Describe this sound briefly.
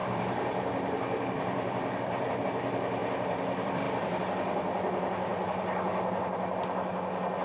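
Express train's coaches running at speed, heard from the open doorway: a loud, steady rumble of wheels on the track.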